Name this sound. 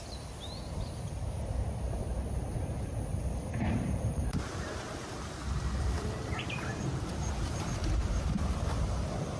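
wind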